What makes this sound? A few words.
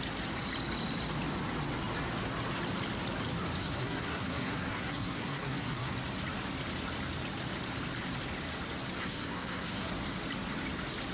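background noise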